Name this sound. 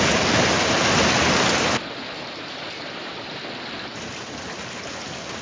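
hail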